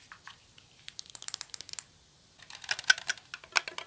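Close-miked ASMR trigger sound: quick runs of small crisp clicks and crackles, one cluster about a second in and a busier one from about two and a half seconds on.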